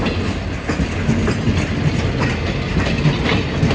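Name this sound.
passenger train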